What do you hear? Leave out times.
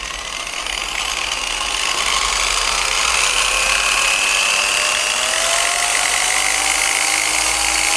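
J.LD J3310 5-inch rotary car polisher's 440-watt electric motor running with the foam pad spinning free.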